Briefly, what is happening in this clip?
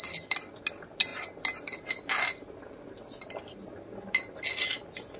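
Steel spoon clinking and scraping against the inside of a metal mortar, scooping out crushed pepper-berry paste.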